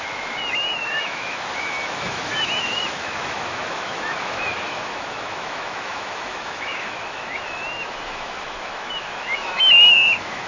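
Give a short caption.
Steady rush of sea surf.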